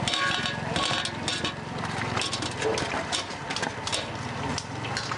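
High-pressure gas burner (bếp khè) running under a wok of tofu frying in oil: a steady low rumble with the hiss of the oil and frequent sharp crackles.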